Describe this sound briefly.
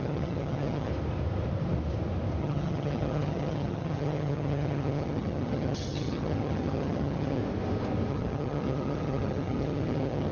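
Class 33 diesel locomotive's Sulzer eight-cylinder engine running steadily, heard inside the cab as the locomotive rolls slowly along a platform.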